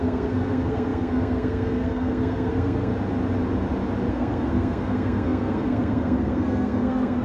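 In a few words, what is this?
metro train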